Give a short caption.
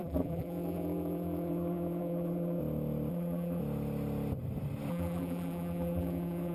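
2008 Audi RS4's 4.2-litre V8 through a Milltek exhaust, heard from inside the cabin while accelerating on track. The engine pitch climbs repeatedly.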